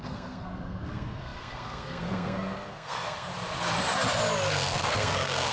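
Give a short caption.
Maserati GranTurismo MC GT4 race cars with 4.7-litre V8 engines passing at speed together with another GT race car.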